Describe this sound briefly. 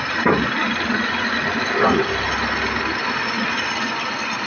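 Wood lathe running while a hand-held chisel cuts a spinning wooden spindle: a steady mechanical whirr with rough scraping of the tool on the wood, broken by a few sharp knocks.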